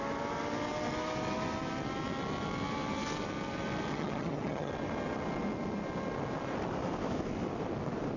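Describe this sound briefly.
Motorcycle engine accelerating.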